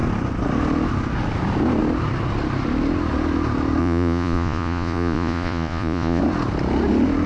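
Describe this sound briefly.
Off-road motorcycle (dirt bike) engine running hard, its pitch rising and falling again and again as the throttle is opened and closed on a twisty trail.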